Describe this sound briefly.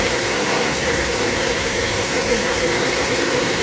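Hose-type pet blower dryer running steadily: a rush of air with a constant whine.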